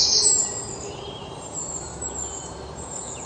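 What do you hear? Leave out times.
Birds chirping, many short high calls throughout.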